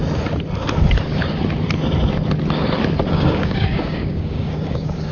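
Irregular clicks and knocks from rod, reel and kayak over a steady low hum, with one louder knock about a second in, while a hooked striped bass is played at the side of the kayak.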